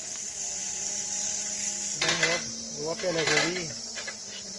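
Steady high-pitched insect chirring throughout, with a person's voice heard briefly about two and three seconds in and a few light knocks.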